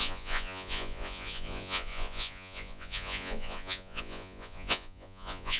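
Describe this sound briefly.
A person eating sea snails, sucking the meat from the shells and chewing, with many quick wet clicks and smacks.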